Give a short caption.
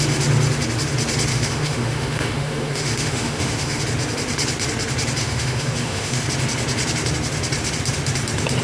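Black felt-tip marker scratching faintly on paper as dark shapes are filled in, over a low steady hum.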